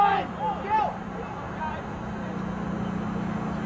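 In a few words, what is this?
shouting voices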